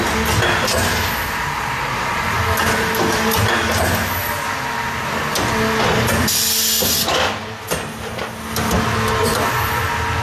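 APS RPS-504 punch line at work: a steady machine hum with sharp metal knocks every second or so from the punch strokes, and a hiss of air lasting about a second around six and a half seconds in.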